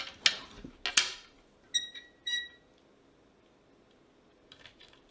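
Handling of a plastic bowling-ball layout tool and grease pencil on a bowling ball: three sharp clicks in the first second or so, two short squeaks about two seconds in, then faint scratching strokes of the grease pencil on the ball near the end.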